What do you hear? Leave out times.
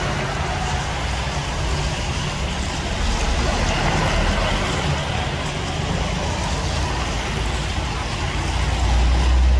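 City buses and cars passing on a street.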